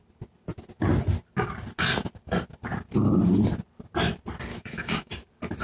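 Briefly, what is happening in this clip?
Miniature schnauzer mother and puppies play-fighting, growling in short bursts.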